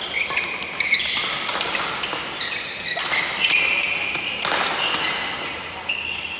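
Badminton doubles rally: sharp racket hits on the shuttlecock and the players' shoes squeaking on the court floor in short, high squeaks throughout.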